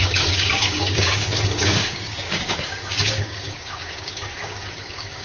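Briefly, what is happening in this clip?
Water running at a kitchen sink, with scattered light clicks and knocks of kitchenware being handled.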